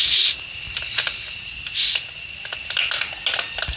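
Light metallic clicks and taps of a motorcycle starter gear being handled and seated by hand against the engine casing, scattered and irregular, with a quick cluster about three seconds in.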